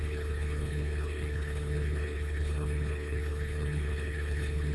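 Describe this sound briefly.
Sea Ray Sea Rayder jet boat's two-stroke engine running steadily under way, with a constant engine note.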